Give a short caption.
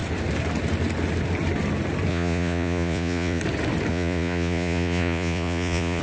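Hooves of a large flock of sheep trampling over gravel as it is driven along: a dense, steady shuffling clatter of many small steps, with a low steady rumble underneath.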